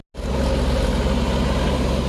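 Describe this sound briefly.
Mahindra 575 tractor's diesel engine running as it hauls a loaded trolley along a dirt track, getting louder as it approaches.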